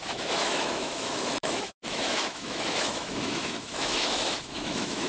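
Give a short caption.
Wind rushing over the microphone and snowboard edges scraping and hissing over packed snow while riding down a slope, swelling and easing with each turn.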